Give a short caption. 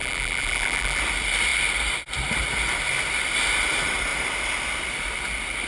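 Small waves washing onto a sandy shore, with wind rumbling on the microphone.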